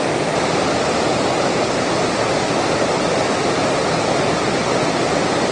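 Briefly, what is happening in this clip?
Water pouring over a low stepped concrete river weir into the pool below: a steady, even rush with no change in level.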